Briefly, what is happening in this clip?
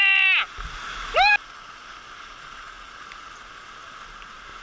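Rushing whitewater of a river waterfall.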